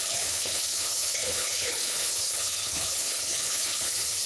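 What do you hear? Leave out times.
Cauliflower and peas sizzling in hot oil in a pressure cooker, a steady sizzle while a metal ladle stirs them, with occasional short clinks and scrapes of the ladle against the pot.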